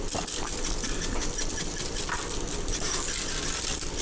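Salt shaker shaken hard and steadily over raw potato wedges, a quick, even rattle of salt grains.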